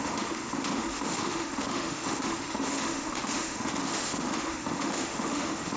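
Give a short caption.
Spoked potter's wheel spinning under a pot being thrown, with a steady hum and a regular clacking.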